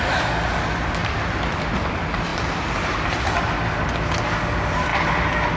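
Steady low mechanical rumble filling an ice rink, with a few sharp clacks of hockey sticks striking pucks.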